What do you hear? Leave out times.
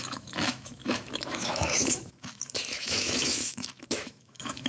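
A person slurping glass noodles and chewing them, with wet, sticky mouth clicks, and several longer slurps among the chewing.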